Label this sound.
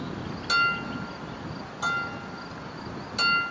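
crossing bell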